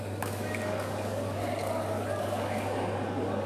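Badminton hall ambience: overlapping voices of players chattering in the background over a steady low hum, with one sharp racket-on-shuttlecock hit about three-quarters of half a second in and a few short high squeaks.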